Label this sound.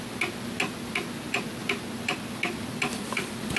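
mantle clock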